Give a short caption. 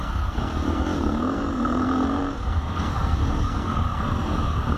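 KTM 350 SX-F motocross bike's four-stroke single-cylinder engine revving up and down again and again as it is ridden round a track, over a steady heavy rumble of wind on the action-camera microphone.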